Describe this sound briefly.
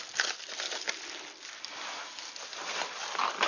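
Aluminium-faced bubble-wrap insulation crinkling and crackling as it is folded and wrapped around a hydration bladder, in a dense run of irregular sharp crackles.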